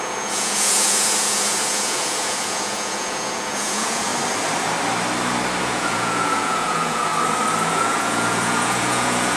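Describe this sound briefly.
Class 158 diesel multiple unit standing at the platform with its engines idling, a steady hum with a thin high whine.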